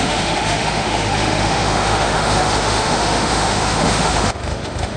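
Tractor engine running steadily as it drives a rotavator tilling the soil. The sound drops off abruptly near the end.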